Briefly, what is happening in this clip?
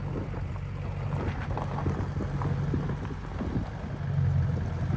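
A 2003 Chevrolet 2500 utility pickup's engine running.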